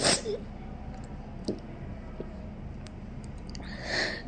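Two short breaths from a tearful woman, one just after the start and one about four seconds in, with a few faint mouth clicks between them.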